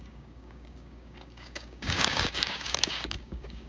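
Thin plastic fruit roll-up wrapper crinkling and tearing as it is handled and opened, a dense crackle lasting about a second and a half starting about halfway through, after a quiet start.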